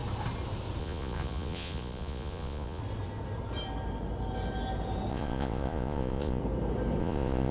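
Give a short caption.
Steady engine and wheel noise inside the cab of a GO Transit EMD F59PH diesel locomotive running into a station.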